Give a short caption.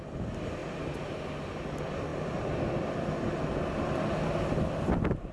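Jet airliner engines: the loud roar of a rear-engined MD-80-series jet climbing out after takeoff, broken off by several abrupt cuts.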